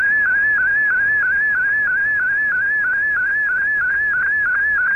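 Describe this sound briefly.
Shortwave digital-mode broadcast audio.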